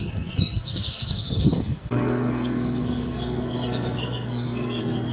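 Small birds chirping and singing, with a few low knocks in the first two seconds. About two seconds in, a steady low hum starts and carries on under the birdsong, and it is the loudest sound.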